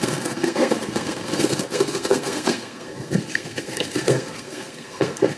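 A cardboard box being cut open: a small hand tool scraping and slitting the packing tape along the flap, with rustling of paper and cardboard and scattered sharp taps and knocks, the loudest a little past the middle.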